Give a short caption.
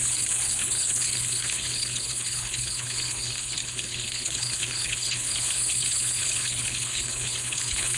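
Night insect chorus: a steady high-pitched buzz that swells and fades slowly.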